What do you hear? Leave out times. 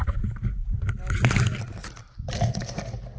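Hiking boots squelching and sucking through deep mud, a few irregular heavy steps.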